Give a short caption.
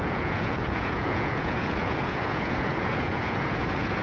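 Steady, loud rushing roar of high wind and storm noise around a moving vehicle, with wind buffeting the microphone.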